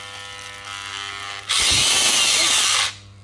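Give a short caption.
Overloaded XU1 electric jigsaw motor running with a steady whine.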